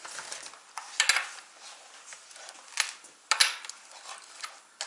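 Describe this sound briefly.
A combination bar wrench clinking against a chainsaw's bar nuts and side cover as the nuts are loosened: irregular sharp metallic clicks and knocks, several in all, over handling noise.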